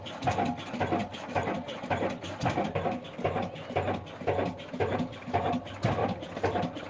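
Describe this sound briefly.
Old horizontal stationary engine with heavy flywheels running steadily.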